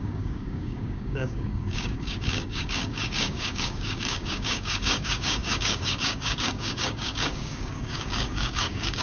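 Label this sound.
scraping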